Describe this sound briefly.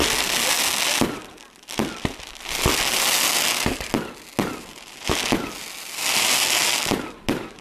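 A consumer firework battery firing shot after shot.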